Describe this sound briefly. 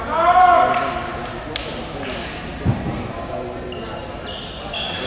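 Indoor volleyball match sounds.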